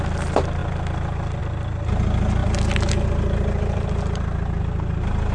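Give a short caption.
Car engine idling in a steady low hum while a tyre rolls over packaged goods.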